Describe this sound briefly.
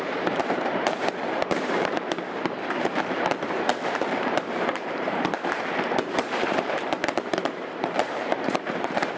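Many fireworks and firecrackers going off at once: a dense, continuous barrage of bangs and crackles.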